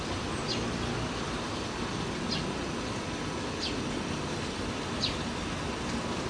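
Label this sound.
bird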